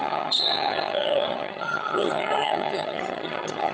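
Freestyle wrestlers hand-fighting on a mat in a large, echoing hall: a single sharp slap about half a second in stands out over scattered voices and shouts in the background.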